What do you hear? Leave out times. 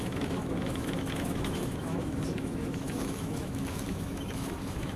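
Inside a LAZ-695N bus under way: the rear-mounted ZIL-130 V8 petrol engine running at a steady pitch over road rumble, with the body and windows rattling.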